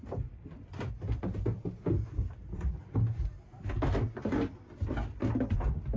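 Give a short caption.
Footsteps and scattered knocks and bumps as people climb down a yacht's companionway steps into the cabin.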